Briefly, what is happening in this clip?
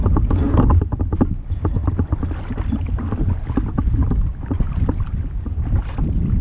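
Wind buffeting the microphone with a constant low rumble, over the splash and drip of a double-bladed kayak paddle dipping in and out of the water on alternate sides.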